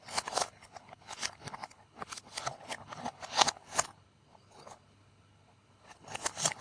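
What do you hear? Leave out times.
Plastic Lego Technic parts clicking and rattling as they are picked from a pile and pinned together, with pieces knocking on a wooden floor. The clicks come in quick, irregular runs.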